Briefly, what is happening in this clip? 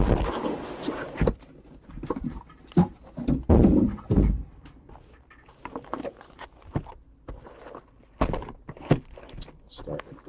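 A taped cardboard shipping case being handled and opened by hand: irregular scrapes, rustles and thumps of cardboard.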